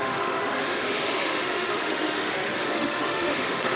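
Steady background din of a busy indoor public space, with faint voices in the distance.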